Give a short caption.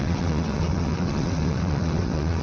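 Steady rumble of road traffic and construction-site machinery heard from above.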